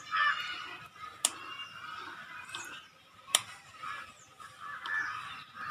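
A small metal spoon clinks sharply twice against miniature cookware as semolina is stirred into boiling water. Fowl honk repeatedly throughout, with a faint high bird chirp near the start.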